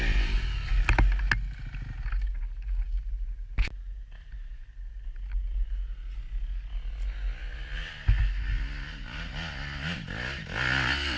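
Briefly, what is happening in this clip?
250 cc enduro dirt bikes revving hard as they climb a steep dirt trail, the engine pitch rising and falling again and again as the riders work the throttle.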